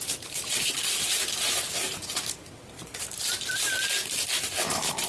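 Crinkling and rustling of plastic wrapping being handled, in irregular spells with a short lull about two seconds in. A faint, brief wavering whistle-like tone sounds about three seconds in.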